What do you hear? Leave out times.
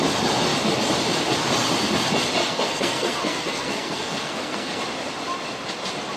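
Container flat wagons of a long freight train rolling past, their wheels clattering on the rails.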